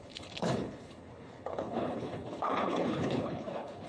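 A Hammer Scorpion Sting bowling ball lands on the wooden lane with a sharp thud and rolls down it with a rumble. About two and a half seconds in, it crashes into the pins with a clatter that dies away.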